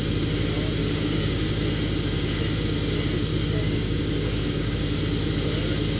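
Fire engine's diesel running steadily at idle, a constant low hum that does not change.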